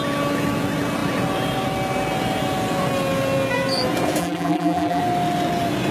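Caterpillar skid-steer loader's diesel engine running, over street traffic noise, with steady whining tones that shift in pitch a few times.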